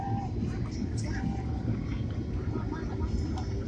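Steady low rumble of engine and airflow noise inside the cabin of a Boeing 767 airliner on its approach descent.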